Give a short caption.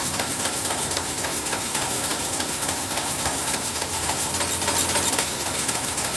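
7¼-inch gauge Corpet-Louvet 0-6-0 tank locomotive running on compressed air with its wheels spinning free on a stand, on its first trial after long disuse.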